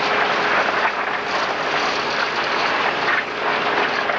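Horizontal concrete mixer and its feed conveyor at a batch plant running: a steady rattling clatter with a faint even hum underneath.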